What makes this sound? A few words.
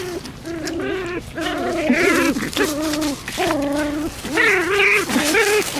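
dog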